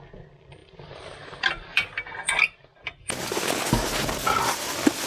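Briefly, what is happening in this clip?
Wood stove being lit and fed: soft rustling of paper and kindling, with a few sharp knocks of wood against the cast-iron stove.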